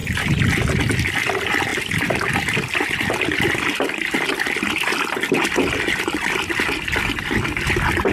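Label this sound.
pouring water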